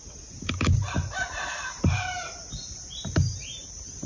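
A rooster crowing once, a call of about a second and a half, with a few dull thumps around it, the loudest just before the crow. A couple of short high chirps follow near the end.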